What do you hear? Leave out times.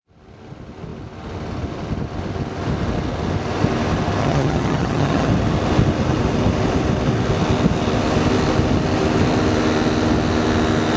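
Motorcycle engine running on the road with wind rushing over the microphone.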